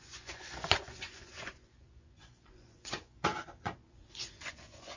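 Hands handling a plastic model car kit body and setting it down on a cutting mat: a few light clicks and taps, one about a second in and two sharper ones around three seconds in.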